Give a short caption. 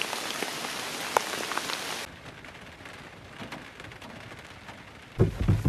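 Heavy rain falling steadily, an even hiss scattered with sharp ticks of drops striking the wet truck.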